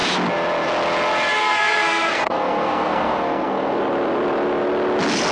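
Film soundtrack of car engines running hard at high speed in a chase, a loud engine note over road and tyre noise, with a cut about halfway through to a different, lower engine note.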